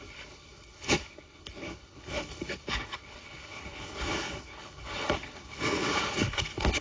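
Hands sliding and tapping on an open paperback book and the whiteboard beneath it: paper scraping and rustling with a few knocks, the sharpest about six and a half seconds in.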